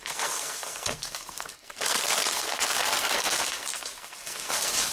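Crumpled brown kraft packing paper rustling and crinkling as it is handled and pulled away from a longboard deck, loudest for a couple of seconds in the middle.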